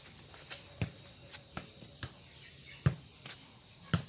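A steady high-pitched insect drone, with a ball being kicked back and forth by bare feet: several dull thuds at uneven intervals, the loudest a little past the middle.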